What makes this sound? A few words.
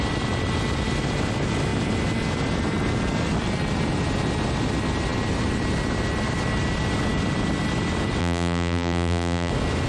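kart engine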